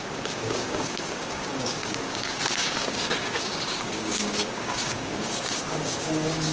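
Small sheet of origami paper rustling and crackling as fingers fold and crease it, with scattered small crackles.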